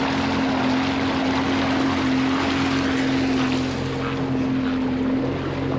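Outboard motor running steadily at low speed, pushing the boat along, with an even hiss of water and wind underneath.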